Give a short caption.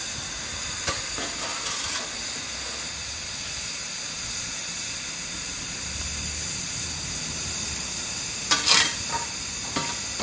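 Steam hissing steadily from the 1899 Taff Vale Railway O2 class tank locomotive No. 85.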